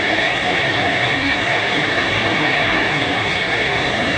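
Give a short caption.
FDM 3D printer printing a round part.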